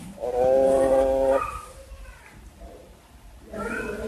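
A small child's voice holding one drawn-out vowel sound for about a second, repeating a letter sound; a second similar sound begins just before the end.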